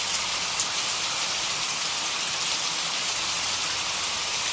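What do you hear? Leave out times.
Steady rain falling: an even hiss with occasional sharper drop ticks.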